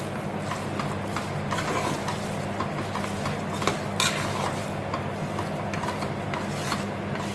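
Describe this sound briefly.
A fork, and later a wooden spatula, stirring and scraping thick, cheesy risoni pasta against the side of a metal pot, with a few sharper scrapes or clinks against the metal. A steady low hum runs underneath.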